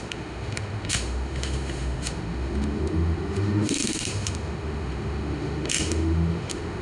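Small plastic clicks and handling noise from a clip-on headphone earpiece being turned and worked in the hands. A quick run of about eight ratchet-like clicks comes about three and a half seconds in, with single sharp clicks before and after it.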